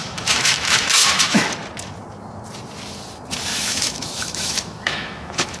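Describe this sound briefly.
Hand masker paying out taped masking paper: repeated ripping pulls as the tape peels off the roll, paper crinkling as it is pressed onto the door, and a few sharp snaps.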